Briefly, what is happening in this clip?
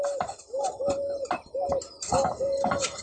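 Glass globe of a kerosene hurricane lantern being twisted and pressed into its metal frame.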